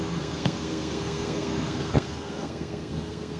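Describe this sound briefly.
Vehicle driving over a rough gravel road: the engine runs steadily under a continuous road rumble.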